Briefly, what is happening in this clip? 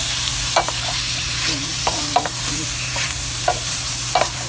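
Asparagus sizzling as it fries in a pan, a steady hiss.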